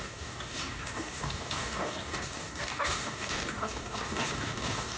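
Newborn Samoyed puppies nursing, with faint suckling noises and a few short, soft squeaks. One sharp click about three seconds in.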